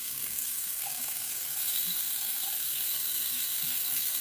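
Bathroom sink tap running steadily, with water splashing as hands rinse shaving lather off a face. A faint high whine joins about two seconds in.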